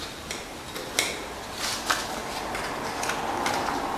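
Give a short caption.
Handling noise from a plastic wheel center cap and a paper measuring card: rustling of the card and a handful of sharp clicks and taps as the cap is turned over and set against it.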